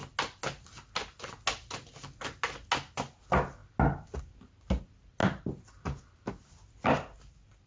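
A tarot deck being shuffled by hand: a quick run of soft card slaps, about five a second, then slower, louder taps of the cards from about halfway in.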